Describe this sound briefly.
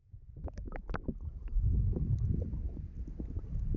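Muffled underwater rumble and gurgle of moving water against a camera microphone held below the surface, with scattered small clicks.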